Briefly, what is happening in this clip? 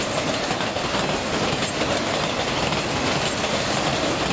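A long train passing close by: a steady, loud rush of wheels and cars on the rails.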